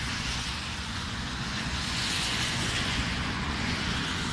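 Wind rumbling on the microphone over a steady rushing hiss from the distant jet engines of a Boeing 737-800 on approach; the hiss swells slightly about two seconds in.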